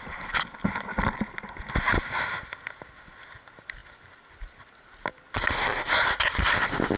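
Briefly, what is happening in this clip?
Handling noise on an action camera: rubbing, scraping and knocks right against the microphone in two spells.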